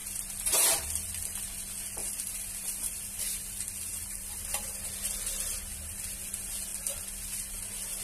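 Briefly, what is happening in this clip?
Veg fried rice sizzling in a hot kadai as it is stirred with a spatula.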